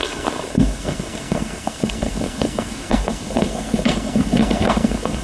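Hard plastic Baby Secrets Merbabies bathtub case clicking and tapping as fingers press and pry at its locked lid: a string of small irregular clicks, with a louder knock about half a second in and another around four and a half seconds in.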